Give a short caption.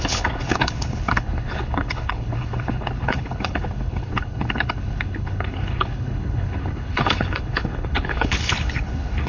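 Chewing crunchy coated peanuts close to the mouth: a run of small, sharp, irregular crunches.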